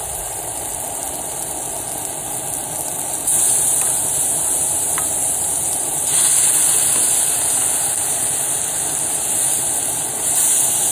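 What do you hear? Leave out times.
Seafood sizzling in a cast-iron skillet on a camp stove, with a pot of water boiling beside it. The sizzle flares up several times as wet ravioli are lifted from the boiling water and laid in the hot pan.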